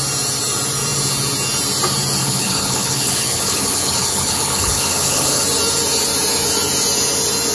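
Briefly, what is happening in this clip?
Electric horizontal band sawmill running, its band blade sawing through a log: a steady motor hum under a hiss.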